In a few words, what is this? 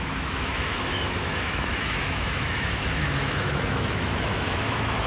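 engine noise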